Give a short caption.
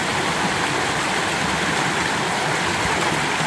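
Mountain creek running over rocks: a steady, even rush of water.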